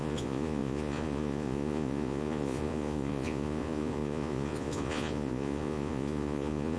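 Kittens crunching dry cat food, a scattering of short crisp clicks, over a steady low machine hum.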